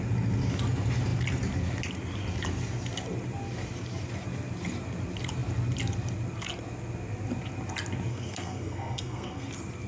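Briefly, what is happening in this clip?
Close-miked mouth chewing: wet clicks and lip smacks scattered throughout.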